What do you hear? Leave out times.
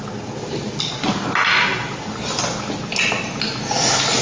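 Close-miked eating of green orange wedges: several separate crisp, wet bites and chews.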